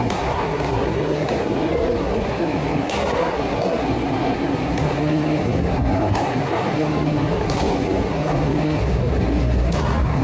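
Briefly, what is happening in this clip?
A steady mechanical hum with a few low tones held throughout.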